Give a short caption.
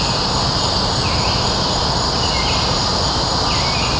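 Late-summer forest insect chorus: crickets and other insects keep up a steady high shrill.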